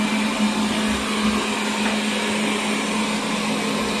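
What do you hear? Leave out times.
Robot vacuum cleaner running across a carpet: a steady whirring hiss over a constant low hum.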